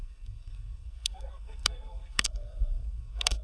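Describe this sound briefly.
Muffled underwater sound picked up by a submerged camera: a deep steady rumble and a droning hum, with sharp knocks now and then.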